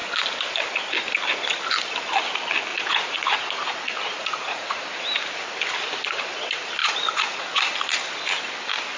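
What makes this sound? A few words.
pea pods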